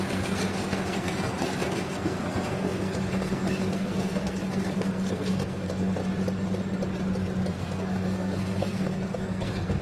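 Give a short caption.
Caterpillar crawler dozer's diesel engine running steadily under load as its rear ripper shank tears through rocky ground.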